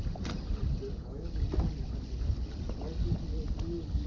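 Steady low rumble and water sounds aboard a fishing boat at sea, with a few light knocks.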